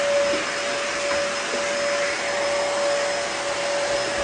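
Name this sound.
vacuum cleaner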